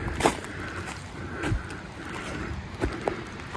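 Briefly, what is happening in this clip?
Irregular footsteps of someone walking across wet grass and pine needles.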